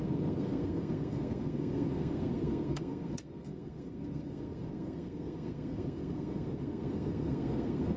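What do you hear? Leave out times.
Airbus A320-200 cabin noise in flight: a steady, loud rumble of engines and airflow with a faint steady hum.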